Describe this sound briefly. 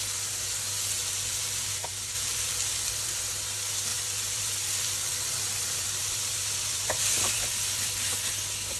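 Jackfruit pieces and diced onion sizzling in a hot nonstick frying pan as they fry, stirred with a spatula that clicks and scrapes against the pan now and then.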